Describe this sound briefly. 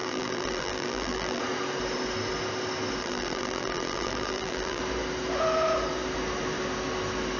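CNC bed mill running, with a steady whine from its inverter-driven 7.5 HP spindle motor and axis drives.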